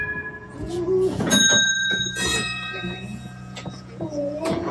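Heritage tram's bell rung: two bright strikes about a second apart, each ringing on briefly, while the ring of an earlier strike fades at the start. A steady low hum runs underneath.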